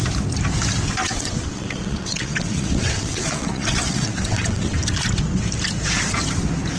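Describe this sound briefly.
Water splashing and sloshing in a bucket as hands handle live yellow perch, with scattered sharp splashes and clicks over a steady low rumble.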